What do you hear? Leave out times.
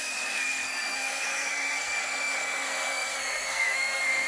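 Model excavator's chainsaw head cutting through a log: its motor whines steadily, the pitch sagging slightly as the chain works through the wood.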